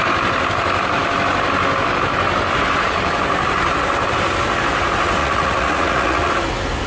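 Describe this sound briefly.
Diesel engines of a tractor and a Kobelco crawler excavator running steadily close by.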